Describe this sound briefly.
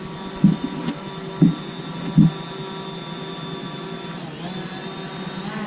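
Small quadcopter drone flying, its propellers giving a steady buzzing hum of several tones that bends in pitch a few times as it manoeuvres.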